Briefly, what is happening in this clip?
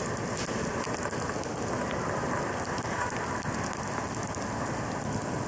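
Campfire burning: a steady hiss with a few sharp crackling pops.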